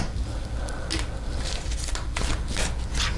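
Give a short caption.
A deck of oracle cards being shuffled by hand: an irregular run of crisp card flicks and rustles, with cards dropping out onto the table.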